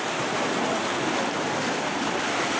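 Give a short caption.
Footsteps crunching on a gravel path.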